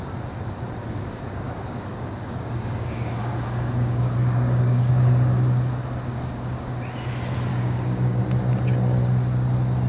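Low, steady engine drone that swells about three and a half seconds in, eases, rises again and cuts off suddenly near the end, over a faint high insect hum.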